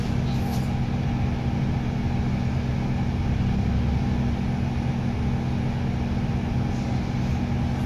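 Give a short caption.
Double-decker bus idling while stopped, heard from inside the upper deck: a steady low engine hum.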